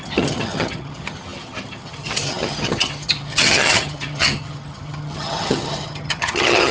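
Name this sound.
handling noise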